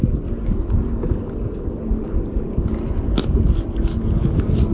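Wind buffeting the microphone with a faint steady hum underneath, and scattered small clicks and taps, one sharper click about three seconds in.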